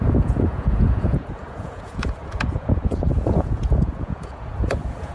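Hard plastic mirror-mount trim cover being handled and pressed onto a car door, with light plastic clicks and taps and one sharp click about four and a half seconds in as it snaps into place. Wind rumbles on the microphone throughout.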